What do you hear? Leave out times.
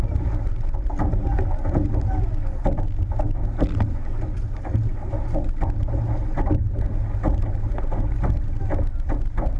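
Water rushing and splashing along the hull of a six-person outrigger canoe racing under paddle, with heavy wind noise on the microphone.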